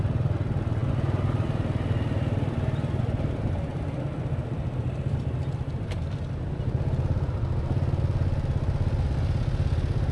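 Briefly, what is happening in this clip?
Small motorbike engine running steadily, heard up close, with road and traffic noise.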